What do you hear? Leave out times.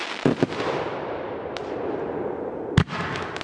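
A 35-shot consumer firework cake firing.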